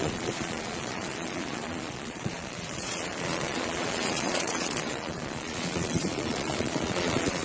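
Sea washing along the hull of a sailing ship under way, with wind gusting on the microphone: a steady rushing noise.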